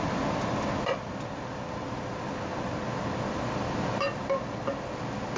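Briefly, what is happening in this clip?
Metal cooking utensil clinking and scraping against a frying pan a handful of times as cooked meat is scraped out into a bowl, over a steady kitchen hiss.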